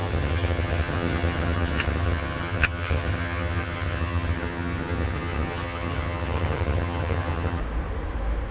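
Wind buffeting the microphone at an open roof hatch: a constant, fluctuating low rumble, with two sharp clicks about a second apart, one and a half to two and a half seconds in.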